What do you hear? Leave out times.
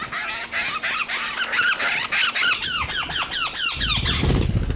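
Birds of paradise squabbling.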